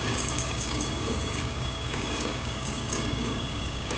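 Near-quiet room tone with a few faint, soft clicks in the first second or so: hands touching the freshly shaved face.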